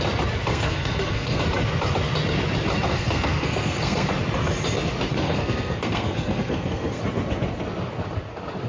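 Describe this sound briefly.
Marine Liner electric multiple-unit train.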